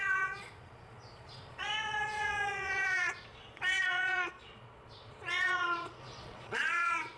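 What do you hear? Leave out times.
A cat meowing over and over.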